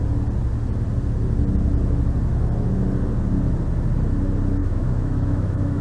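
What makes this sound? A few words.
rumble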